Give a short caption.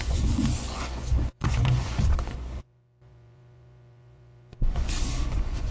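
Rustling and handling noises close to a microphone.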